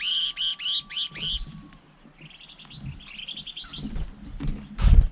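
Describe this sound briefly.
A flock of collared finchbills chirping and chattering while feeding.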